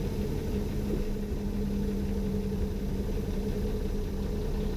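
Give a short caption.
Engine of a vintage railbus running steadily as the railcar rolls along the track, an even hum throughout.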